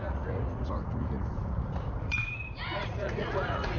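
A metal baseball bat striking the ball a little past two seconds in: one sharp ping that rings briefly. Voices from the stands pick up right after.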